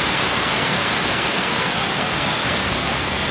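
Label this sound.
hiss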